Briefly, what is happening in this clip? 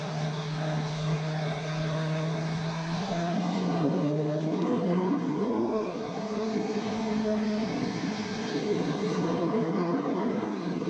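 Aprilia Tuono V4 1100 Factory's V4 engine through an Akrapovic exhaust, heard from on board while riding.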